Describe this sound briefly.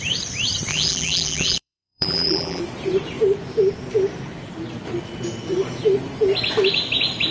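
Open-air ambience of birds chirping over a steady high insect drone.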